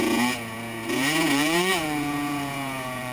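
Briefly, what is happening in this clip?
Honda CR85 two-stroke dirt bike engine under the rider, revving hard and easing off.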